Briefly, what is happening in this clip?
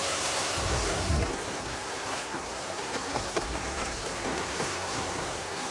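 Strong wind blowing across the microphone over the rush of a choppy sea breaking into whitecaps.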